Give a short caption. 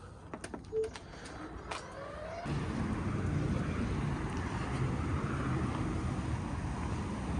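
A few faint clicks from the plastic door latch of a dog crate.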